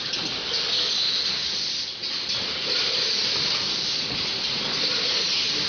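Automatic 10-head weighing and bag-packing machine running: steady mechanical running noise with a strong high hiss, briefly dipping about one and a half seconds in.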